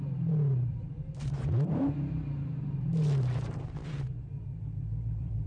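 A car engine running with a steady low rumble and revved several times. Each rev swells and falls back, the loudest about a half, one and a half and three seconds in.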